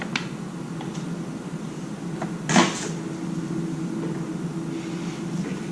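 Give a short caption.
Foil-covered heat-shield boots crinkling and rustling as they are handled and slid onto spark plug wires.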